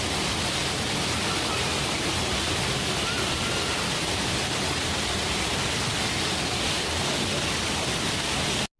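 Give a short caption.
Steady wash of indoor swimming-pool noise: splashing and running water echoing in a large pool hall.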